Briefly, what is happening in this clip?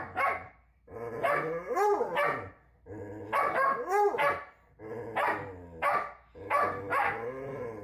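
An older beagle-type hound barking over and over at a puppy, with a couple of drawn-out calls that rise and fall in pitch.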